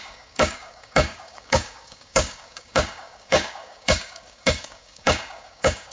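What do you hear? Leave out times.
A blade chopping into bamboo stems.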